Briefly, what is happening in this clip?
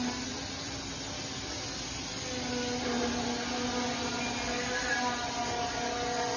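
CNC band saw cutting a curved profile through a glued-up wooden block: a steady hiss of the blade in the wood over the machine's steady hum.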